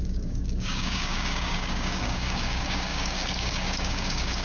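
Butter sizzling steadily in a hot stainless steel skillet, starting suddenly about a second in. A speckled trout fillet is laid into the pan partway through to saute.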